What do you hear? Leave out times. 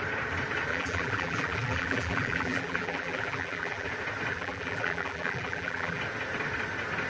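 Metal lathe running steadily, spinning a shock absorber body in its chuck while it is being opened.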